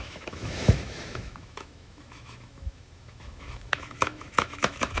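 Paper dragon puppet being handled on a blanket: soft rustling of paper and fabric, one sharp knock about a second in, and a run of light clicks near the end.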